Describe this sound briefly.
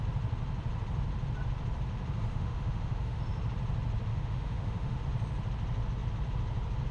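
Steady low rumble of a car driving along a city street: engine and tyre noise without breaks, with a faint steady high tone.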